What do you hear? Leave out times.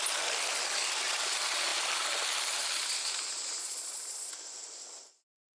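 Freight train's hopper cars rolling past over a grade crossing.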